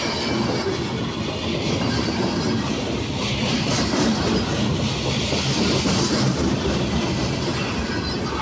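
Freight cars of a mixed manifest train rolling past at speed close by: a steady rumble with a rapid clatter of wheels.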